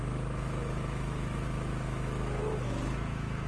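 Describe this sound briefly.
Semi truck's diesel engine running at a steady speed.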